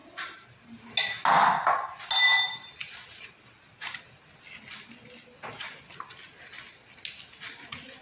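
A metal spoon clinks and knocks against a glass bowl a few times, the last strike ringing out with a clear ping. Afterwards come faint rustles and light taps of a banana leaf being folded and pressed flat by hand.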